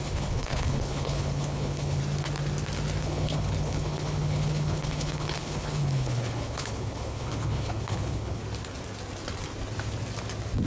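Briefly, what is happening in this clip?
Raindrops tapping irregularly on the fabric of a hunting ground blind over a steady hiss of rain.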